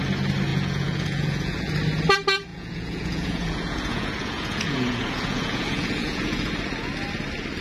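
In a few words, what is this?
vehicle horn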